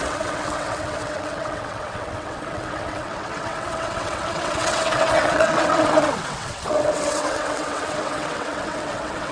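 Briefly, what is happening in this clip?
Radio-controlled speedboat running fast on the water: a steady, high motor whine with a hiss of spray.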